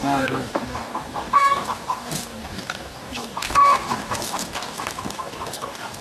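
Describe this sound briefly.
Chickens clucking several times, with people's voices and scattered small clicks in between.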